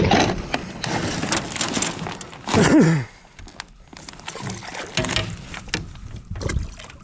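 Knocks and clatter against the aluminium boat hull and tackle as a smallmouth bass is swung aboard by hand without a net. A short, loud, falling exclamation comes about two and a half seconds in.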